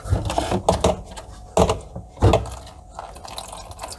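Clicks, rustling and knocks of a corrugated plastic dishwasher drain hose being worked off a plastic sink waste-pipe spigot, with two sharp knocks near the middle.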